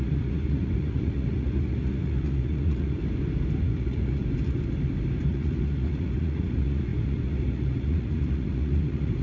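Steady low cabin drone of an Airbus A321 descending on approach, engine and rushing airflow noise heard from inside the passenger cabin.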